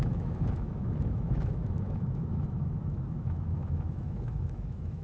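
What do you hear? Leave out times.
Car engine and road noise as the car drives up and slows to a stop.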